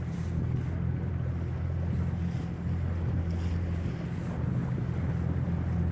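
Small boat's outboard motor running with a steady low hum, its note shifting near the end, under wind and sea noise.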